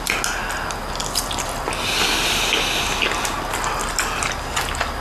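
A person quietly chewing a mouthful of pasta, with scattered small mouth clicks.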